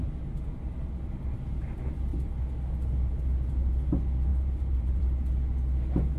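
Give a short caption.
Steady low rumble of a moving train heard from inside the carriage, with a few sharp clicks and knocks now and then.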